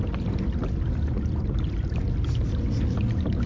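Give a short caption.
Steady low rumble of wind and water around a kayak on open water, with many scattered light clicks and taps.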